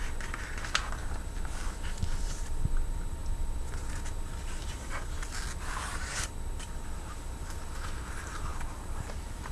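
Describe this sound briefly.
Fingertips and nails rubbing and scratching over glossy magazine pages, with pages being turned, as a run of irregular papery swishes.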